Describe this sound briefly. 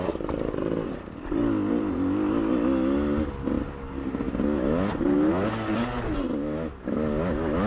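Dirt bike engine pulling away and being ridden hard, its pitch climbing and falling again and again with throttle and gear changes, with a few brief drops off the throttle. A few short clatters cut through.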